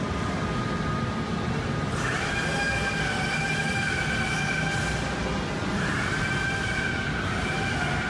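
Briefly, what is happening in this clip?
Pistorius SCNC-16 16-inch miter saw running: a low steady hum.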